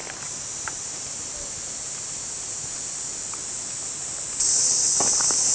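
Steady high-pitched insect drone that gets louder in two sudden steps, about half a second in and again near the end. A few footsteps on a dirt trail come in the last second.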